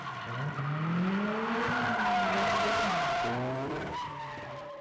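Toyota 86's 2.0-litre flat-four engine revving hard while its tyres squeal and skid as the car slides sideways through a corner. The engine pitch climbs and then drops, and the tyre squeal is loudest in the middle before the sound fades away near the end.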